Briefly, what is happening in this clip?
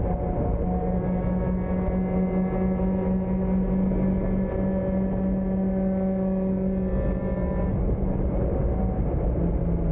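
Four-cylinder race car engine heard from inside the cockpit at racing speed.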